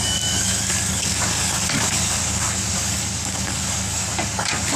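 A vehicle engine idling steadily with a low hum, with scattered light knocks and rustles on top, the sharpest a little before the end.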